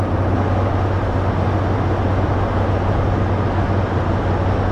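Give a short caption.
Caterpillar motor grader's diesel engine running steadily under work.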